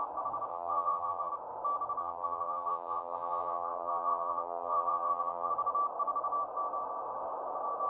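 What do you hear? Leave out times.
Morse code from the M12 Russian number station through a Tecsun PL-330 shortwave receiver's speaker in upper sideband: a tone of about 1 kHz keyed on and off in dots and dashes over steady band hiss. Its pitch differs from other receivers on the same signal, which the owner puts down to the PL-330 probably being a little off frequency.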